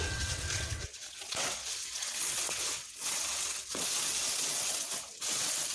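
Shiny metallic gift wrap crinkling and rustling in uneven bursts as it is torn open and pulled off a present by hand.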